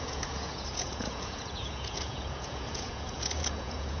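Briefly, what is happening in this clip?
Purple sprouting broccoli stems being cut and snapped by hand with a small knife, the pieces dropping into a steel pot: faint scattered snaps and crackles over a low steady hum.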